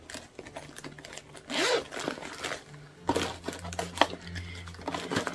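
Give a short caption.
Packaging crinkling and rustling as items are rummaged through and handled.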